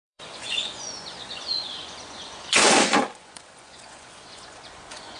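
Homemade PVC piston-valve air cannon fired at 4 bar, its potato slug hitting a sheet-metal target. One sharp bang comes about two and a half seconds in, with a smaller rattle right after it.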